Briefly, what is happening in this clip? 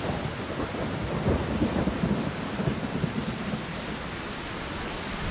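Thunderstorm: thunder rumbling over steady rain.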